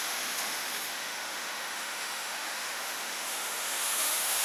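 Steady hiss of traffic on a rain-wet street, tyres on wet asphalt, growing a little louder toward the end.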